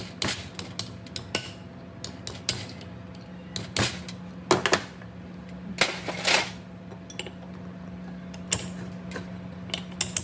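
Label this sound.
metal parts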